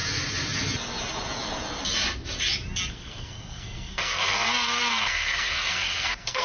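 Small corded rotary tool with a small disc buzzing as it trims away hard plastic from an engine cover. It runs in several spells, louder in the second half.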